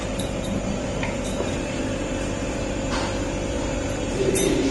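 Washed palak (spinach) leaves being spread out on a cloth by hand: a few faint rustles and light ticks, with a slightly louder brush of handling about four and a half seconds in, over a steady background hum.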